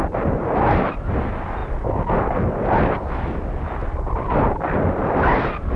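Wind rushing and buffeting over the payload camera's microphone as a high-altitude balloon payload falls under its parachute after the balloon has burst. A loud, unsteady rush that swells and dips every half second or so, with no tones in it.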